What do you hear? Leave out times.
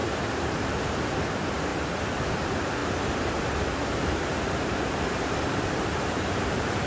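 Tall waterfall pouring down a rock face partly sheathed in ice: a steady, unbroken rush of falling water.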